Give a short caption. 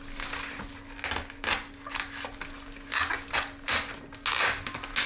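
Plastic film on a tray of raw chicken being slit with a knife and peeled back: a string of sharp, irregular crackles and clicks.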